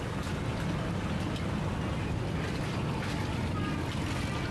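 Steady street-side background noise: a continuous low rumble and hiss, with faint voices.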